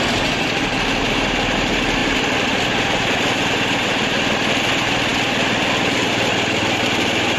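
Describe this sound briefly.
A small motor running steadily at a constant speed, without a break.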